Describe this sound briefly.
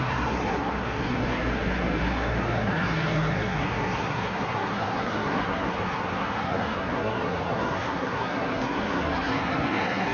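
Road traffic noise as cars pass a cyclist on the road.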